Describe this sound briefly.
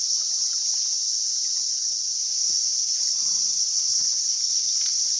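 A steady, high-pitched chorus of insects.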